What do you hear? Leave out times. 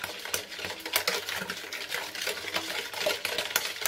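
Hand wire whisk beating a liquid egg, sugar and oil mixture in a plastic bowl, with fast, continuous scratchy strokes.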